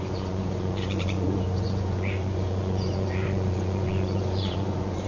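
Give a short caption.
Outdoor dawn ambience: scattered short bird chirps and calls, some with quick upward glides in pitch, over a steady low hum.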